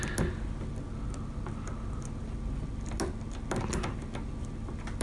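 A disc-detainer pick working inside an Abloy Classic padlock: faint, sharp metal clicks, about six of them at irregular intervals, as the tool is pushed to the back of the disc stack.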